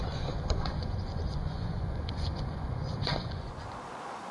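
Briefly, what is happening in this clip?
Tennis ball being hit off racket strings and bouncing on a hard court.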